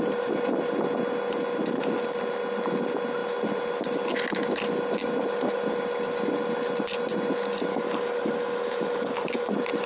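Light clicks and taps as small rubber and metal blender drive-coupling parts are handled on a wooden floor, over a steady background hum.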